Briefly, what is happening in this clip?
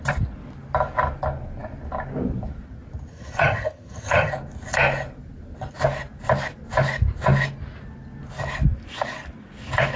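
Kitchen knife chopping green peppers and tomatoes on a wooden cutting board.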